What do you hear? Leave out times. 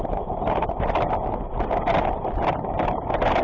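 Mountain bike descending fast over rough grass: wind rushing over the frame-mounted action camera and the knobbly tyres rumbling, with frequent sharp knocks and rattles as the bike jolts over bumps.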